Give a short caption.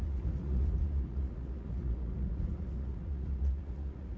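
Car driving on a city road, heard from inside the cabin.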